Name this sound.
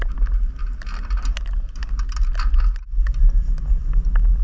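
wind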